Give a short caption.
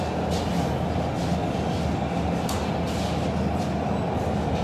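Steady low hum of bakery kitchen machinery running.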